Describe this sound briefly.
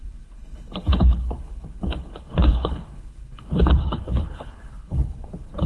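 A kitten's claws catching and scratching at a knitted blanket.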